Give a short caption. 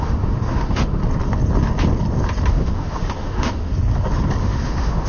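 Scott Ransom 920 full-suspension mountain bike rolling fast downhill on a dirt trail: a steady rumble of knobby tyres and wind on the helmet-mounted microphone, with frequent sharp knocks and rattles from the bike over roots and bumps.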